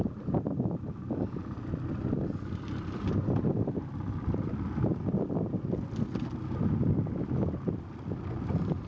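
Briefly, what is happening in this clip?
Small fishing boat's engine running steadily, with wind buffeting the microphone.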